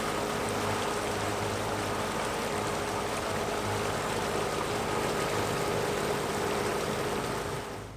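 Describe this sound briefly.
Pontoon boat's outboard motor running steadily under way.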